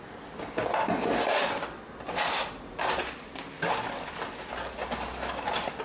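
Kitchen handling sounds: a glass electric kettle set back down with a clatter and brief ringing knocks about half a second in, then scattered rustling and scraping as a cardboard packet of dried bay leaves is handled.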